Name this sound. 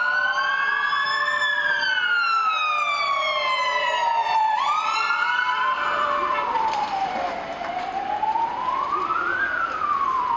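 siren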